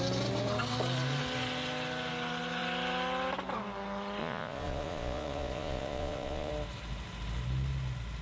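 Widebody BMW E92 coupe's engine revving up and held at steady high revs, with a sharp crack about three and a half seconds in. It drops back to a rough, low idle about six and a half seconds in.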